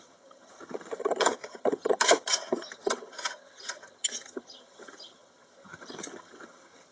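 Light metallic clicks and clinks as small steel nuts and a flexible magnetic pickup tool are handled. The clicks come in a quick irregular run through the first half, then a few scattered ones near the end.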